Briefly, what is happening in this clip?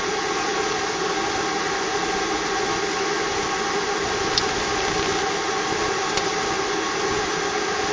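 Steady mechanical hum and hiss made of several unchanging tones.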